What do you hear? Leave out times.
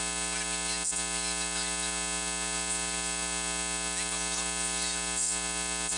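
Steady electrical mains hum with many evenly spaced overtones, broken by scattered short, high-pitched crackles.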